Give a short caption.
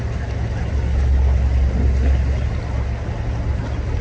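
Wind buffeting the microphone.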